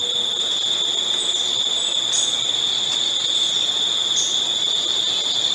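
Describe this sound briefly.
Steady high-pitched drone of insects in the trees, unbroken throughout, with short faint chirps now and then.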